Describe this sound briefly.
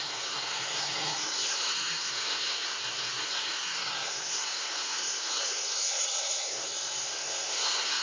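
Stick (SMAW) welding arc burning an E6013 electrode on a vertical seam in steel.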